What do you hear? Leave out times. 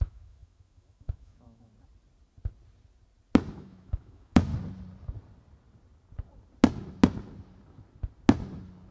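Aerial firework shells bursting overhead.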